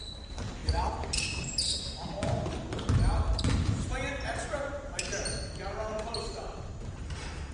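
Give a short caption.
Basketballs bouncing on a hardwood gym floor and sneakers squeaking as players run a drill, in a large echoing gym.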